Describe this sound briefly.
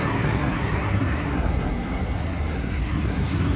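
Road traffic in a busy intersection.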